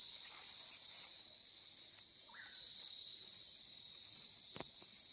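A steady, high-pitched insect chorus. A single sharp click sounds about four and a half seconds in.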